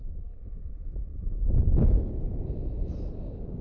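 Wind rushing over an action camera's microphone during a rope jump's fall and swing, a low rumble that swells to its loudest about two seconds in and then eases.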